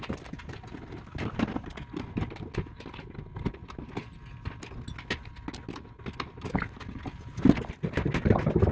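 Scattered clicks and metal knocks of a hand wrench and bolts being worked at the hinge of a steel truck cab door. The knocking grows busier and louder near the end.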